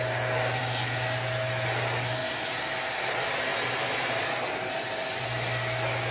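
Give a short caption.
Corded stick vacuum cleaner running steadily as it is pushed over a shag rug: an even rushing of suction with a steady motor whine.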